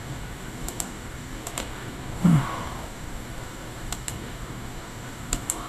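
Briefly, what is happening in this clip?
Computer mouse clicking.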